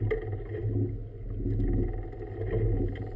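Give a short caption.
Choppy river water slapping and rushing against a boat's hull in uneven surges, over a steady low hum. A few sharp knocks come through.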